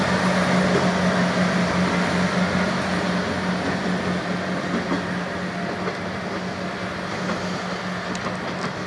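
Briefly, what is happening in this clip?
KiHa 120 diesel railcar pulling away from a station stop.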